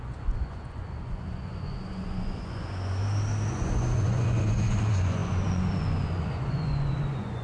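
A motor vehicle passing by on the street. Its engine hum builds to loudest about halfway through, and a thin high whine rises in pitch as it approaches, then drops and fades as it moves away.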